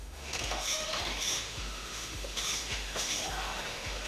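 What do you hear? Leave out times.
Malai kaja dough balls deep-frying in a large metal kadai of oil.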